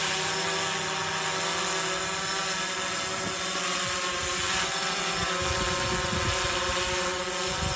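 Steady, even drone of a distant engine, made of several held tones. From about five seconds in, irregular low buffeting on the microphone.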